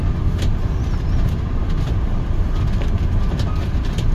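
Motorhome driving slowly, heard from inside the cab: a steady low engine and road rumble with scattered sharp clicks.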